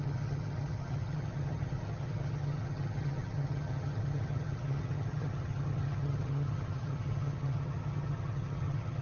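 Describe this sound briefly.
A light aircraft's piston engine and propeller droning steadily, heard from inside the cabin.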